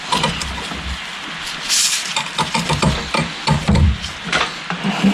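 Irregular metallic clicks and knocks of a spanner working against a flywheel puller bolt as it is strained and repositioned, the bolt not yet turning. A heavier knock with a low thud comes about three and a half seconds in.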